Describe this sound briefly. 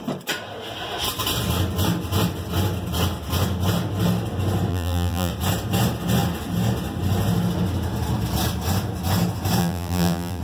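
1978 Suburban engine with open (uncapped) exhaust headers, cold-started.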